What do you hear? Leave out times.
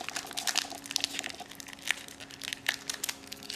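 Foil booster-pack wrapper of a Magic: The Gathering Kaladesh pack being torn open and crumpled by gloved hands: a continuous run of sharp crinkles and crackles.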